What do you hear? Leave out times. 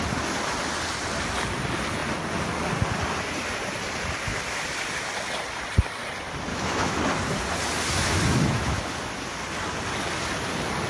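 Wind buffeting the microphone over water rushing and splashing along the bow of a moving boat.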